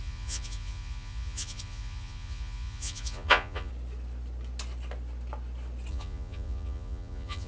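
Sharp knocks of a two-prong forked stitching chisel being driven through thick leather to cut stitching holes along a curve, a few strikes with the loudest a little before the middle, then lighter clicks as the leather is handled. A steady low hum runs underneath.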